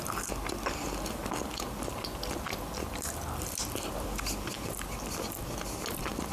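Close-miked biting into and chewing a slice of homemade pizza, with many small crunches and clicks scattered throughout. The sharpest bites come about halfway through.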